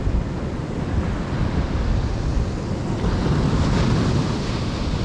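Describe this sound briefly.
Sea surf breaking and washing on the beach, mixed with wind buffeting the microphone.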